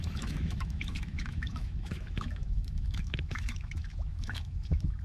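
Seawater trickling and dripping around a small outrigger boat as a wet handline is hauled in hand over hand, with many small irregular splashes and ticks over a steady low rumble.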